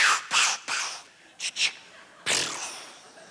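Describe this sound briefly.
Toy hypnotist's ray gun fired repeatedly at volunteers.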